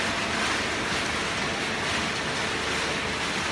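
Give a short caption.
Fully automatic horizontal hydraulic baling press running.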